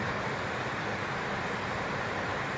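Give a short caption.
Steady, even rushing of a flowing stream, with a few faint high chirps above it.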